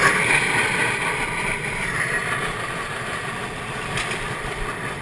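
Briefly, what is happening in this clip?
Wind rushing over the camera microphone of a moving bicycle in street traffic.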